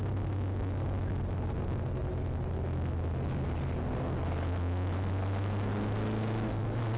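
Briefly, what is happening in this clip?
Mini stock race car's engine heard from inside the cockpit under racing load, very loud, its pitch repeatedly rising and falling as it accelerates and eases off.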